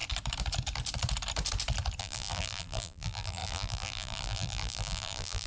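Rapid, irregular clicking and rattling from a camera being carried and jostled while walking, over a low rumble of handling noise.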